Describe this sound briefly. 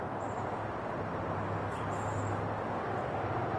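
Outdoor background ambience.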